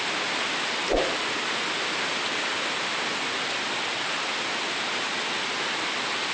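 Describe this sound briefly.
Heavy monsoon rain pouring steadily onto trees and foliage, a dense even hiss.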